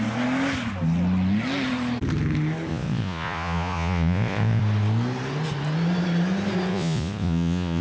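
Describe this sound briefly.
Rally car engines at hard throttle, one car after another, with the pitch rising and dropping again and again through gear changes and throttle lifts.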